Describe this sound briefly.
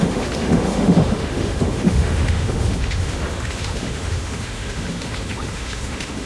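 Steady rain with low rolling thunder.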